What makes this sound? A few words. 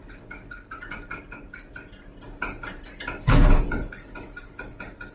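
ticking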